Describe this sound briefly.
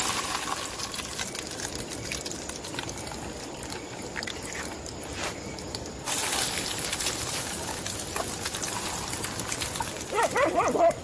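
Food sizzling in hot oil in a small camping frying pan on a mini stove.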